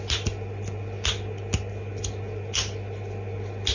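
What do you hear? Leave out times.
About twenty sharp, snapping clicks at irregular intervals, some close together in pairs, over a steady faint hum.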